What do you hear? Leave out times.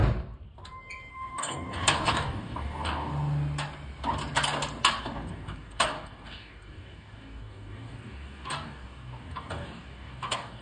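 Sheet-metal gate rattling and banging as it is pulled and shaken.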